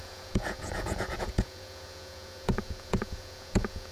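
About six sharp, unevenly spaced clicks of a computer mouse being clicked to draw and erase, with a faint scratchy rustle between the first few, over a steady electrical hum.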